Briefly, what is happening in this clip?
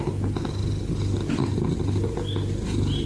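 Domestic cat purring, a low purr that pulses in and out with its breathing.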